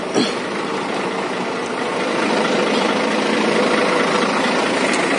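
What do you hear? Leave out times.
Hino 500 truck's six-cylinder diesel engine idling steadily at about 500 rpm, getting gradually louder.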